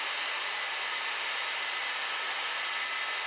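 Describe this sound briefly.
Handheld leaf blower running steadily, blowing air into the compressor inlet of a turbocharger-based turbojet: a high, steady whine over a loud rush of air.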